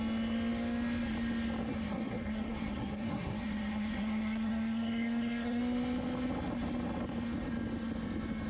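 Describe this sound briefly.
BMW S1000XR's inline-four engine at a steady cruise.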